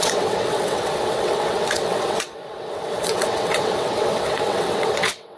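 A few sharp clicks and taps of a screwdriver tip against metal and plastic as the tabs holding a laptop's CPU heat-sink and fan assembly are pried up, over a steady background hum. The two loudest clicks come about two seconds in and near the end, and the background dips briefly after each.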